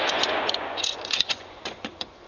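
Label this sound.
rifle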